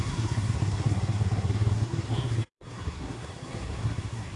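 The rider's motorbike engine running as it moves through traffic, a steady low engine note under road and traffic noise. The sound drops out for a split second a little over halfway through, then carries on a little quieter.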